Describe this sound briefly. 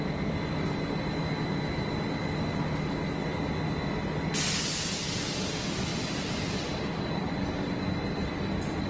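PET sheet extrusion line running.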